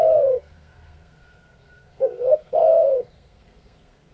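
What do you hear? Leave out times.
Spotted dove (tekukur) cooing.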